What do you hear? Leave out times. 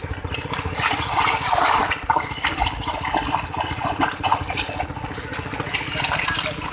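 Hands splashing and sloshing in shallow muddy water and pulling through wet water weeds, as small irregular splashes and rustles.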